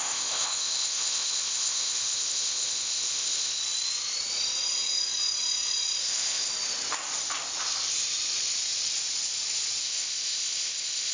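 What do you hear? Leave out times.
Small radio-controlled helicopter's motor and rotor blades running with a high whine, its pitch gliding up and down as the throttle changes.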